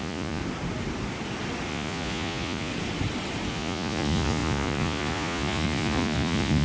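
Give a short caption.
Ocean surf.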